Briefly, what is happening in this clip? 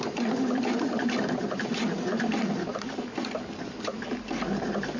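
Domestic sewing machine stitching a curved quilt seam through layered cotton at low speed.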